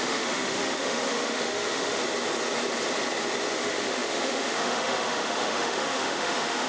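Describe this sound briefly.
Light aircraft's engine droning steadily, heard from inside the cabin in flight.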